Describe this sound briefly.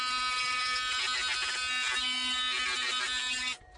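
Handheld rotary tool with a small sanding drum running, its motor whining as it sands a carved wooden lure body.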